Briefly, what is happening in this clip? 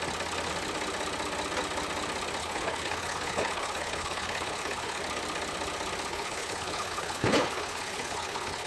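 Case/David Brown 885 tractor's three-cylinder diesel engine running steadily while its front loader works, with about a dozen short sharp knocks spread through.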